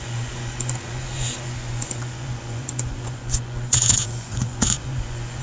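Computer keyboard keys clicking: scattered single keystrokes, with a quick flurry of several keys about four seconds in, over a low steady hum.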